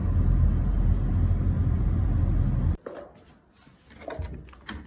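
Steady low road rumble inside a moving car's cabin, cutting off abruptly about two and a half seconds in. After it come a few light clicks and knocks of a metal pet safety gate being handled and unlatched.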